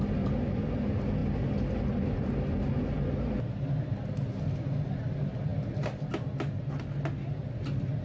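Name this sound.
deep fryer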